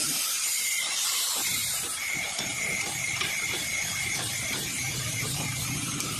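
Ratchet wrench clicking in quick strokes as a brake caliper bolt is turned, the clicks starting about one and a half seconds in, over a faint hiss.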